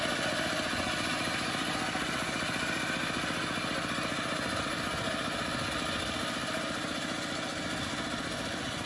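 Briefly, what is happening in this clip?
Single-cylinder Kubota ZT diesel engine of a two-wheel walking tractor running steadily under load, dragging a harrow through paddy mud. The engine note stays even throughout, with a fast, dense firing pulse.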